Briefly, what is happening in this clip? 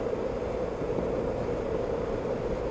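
BMW R 1250 GS Adventure motorcycle cruising at a steady speed: constant wind and road noise on a bike-mounted microphone, with no change in pace.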